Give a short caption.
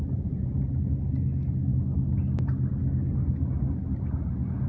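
Steady low hum of boat engines, with an Albin 28 motor cruiser running at speed growing louder as it approaches.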